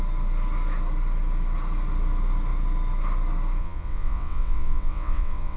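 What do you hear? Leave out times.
Electric hand mixer running steadily in a metal bowl, a constant motor hum.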